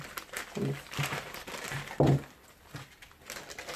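Thin plastic toy bag crinkling and being torn open by hand, in irregular crackles, with a short spoken word about two seconds in.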